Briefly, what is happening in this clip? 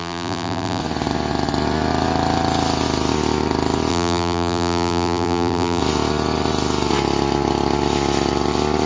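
A small petrol engine running steadily, its pitch wavering a little.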